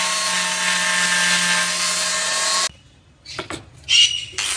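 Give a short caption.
Angle grinder running with an abrasive disc against a steel blade, grinding and sanding down its surface; a steady high motor whine with the rasp of the disc on the metal.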